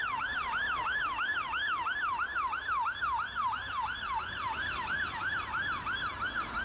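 UK fire engine's siren on a fast yelp, its pitch sweeping up and down about three to four times a second. It weakens a little near the end and cuts off just before the end.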